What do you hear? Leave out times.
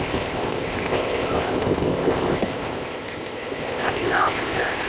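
Wind buffeting a phone's microphone, a steady low rumble.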